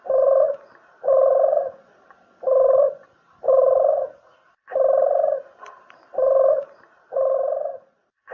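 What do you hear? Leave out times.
Lure recording of doves cooing, puter geni (ringneck dove) and Sunda collared dove (deruk jawa): low, hoarse coos in repeated phrases of several notes.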